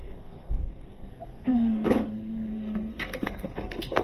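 A low thump, then a low hum lasting about a second and a half, then plastic bowls and colanders clattering and knocking together as a stack of them is sorted through.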